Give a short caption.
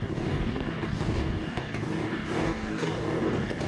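Montesa 260 trials bike's freshly rebuilt two-stroke engine running as the bike is ridden, getting louder as it comes close.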